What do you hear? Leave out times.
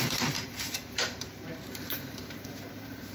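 Irregular sharp clicks and taps, about half a dozen, from hands handling the plastic and metal parts and connectors of an opened HP LaserJet 1020 printer, over a steady low hum.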